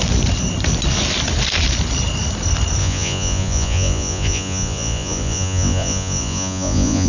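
Night insects trilling steadily: a high, evenly pulsed trill throughout, joined about one and a half seconds in by a lower steady tone. A few faint clicks and leaf rustles come from a hand plucking a small mushroom from the litter.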